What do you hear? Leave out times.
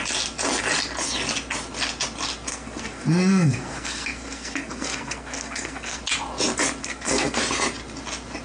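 Close-up eating sounds: slurping noodles from gomtang and wet chewing, with small clicks of a spoon and chopsticks against the metal pot.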